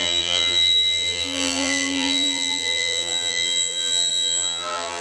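Amtrak bilevel passenger train creeping along a station platform as it brakes to a stop, its brake shoes and wheels squealing in several steady high tones over a low rolling rumble.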